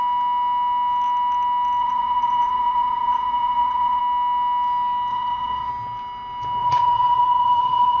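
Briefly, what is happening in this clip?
Steady high test tone from a Healing 503E valve radio's loudspeaker. It is the signal generator's modulation tone, received while the set is being aligned and its trimmers peaked.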